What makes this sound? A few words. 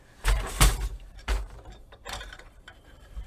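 loom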